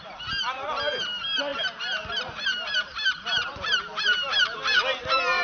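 A flock of geese honking, many short overlapping calls in quick succession, with a few longer, slightly falling calls near the end.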